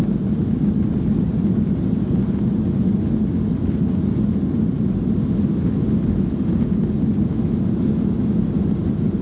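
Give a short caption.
A Boeing 737-800's CFM56 engines at takeoff power, heard inside the cabin during the takeoff roll and liftoff as a loud, steady, low noise.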